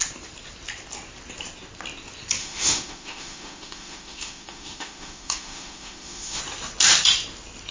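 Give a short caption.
Close-up eating sounds of a person eating rice with his hand: scattered wet mouth clicks and chewing.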